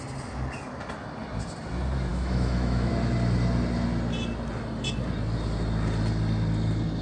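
Vehicle engine running steadily close by, coming in loudly about two seconds in, with a couple of short clicks in the middle.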